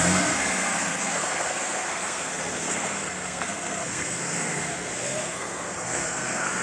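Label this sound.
car engine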